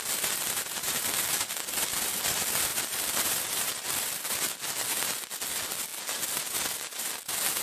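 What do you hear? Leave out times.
A lit sparkler burning with a steady, hissing fizz full of fine, rapid crackles.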